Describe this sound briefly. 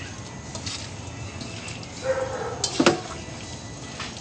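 Spatula stirring sautéed pechay in a wok: soft scraping of leaves against the pan.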